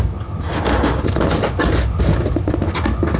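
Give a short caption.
Scissors cutting through a taped cardboard box: a run of irregular sharp snips and crunches of the card.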